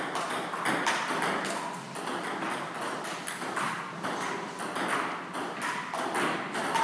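Table tennis balls clicking against bats and table tops, many sharp pings at uneven intervals.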